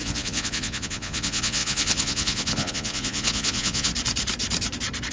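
Graphite pencil scribbled rapidly back and forth over the back of tracing paper, a steady rubbing hiss in quick, even strokes: the drawing's back is being coated with graphite so it can be transferred onto a stone.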